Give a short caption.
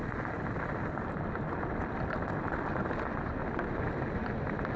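Mountain bike riding over a dirt and gravel forest track: a steady crunching rush of tyres on the loose surface, with sharp clicks and knocks from stones and the bike scattered throughout.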